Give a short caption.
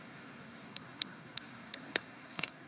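A series of about five sharp, separate clicks.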